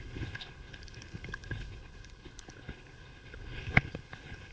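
Wind rumbling on the microphone, with scattered light clicks and knocks from handling a spinning rod and reel, and one sharp knock about four seconds in.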